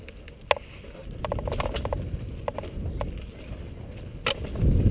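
Mountain bike rolling over a rocky dirt trail: a steady rumble of tyres and wind on the microphone, broken by sharp clicks and short rattles as the bike jolts over stones, with the rumble swelling near the end.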